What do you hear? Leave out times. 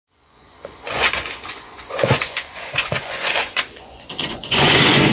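Footsteps and scuffs of slip-on sneakers on a slatted step stool.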